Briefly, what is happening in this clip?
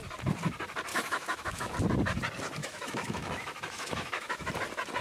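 Podenco Andaluz hunting dog panting rapidly and heavily, the panting of a dog worn out by hard running in summer heat.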